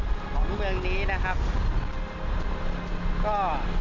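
A man's voice speaking a few short phrases over a steady low rumble.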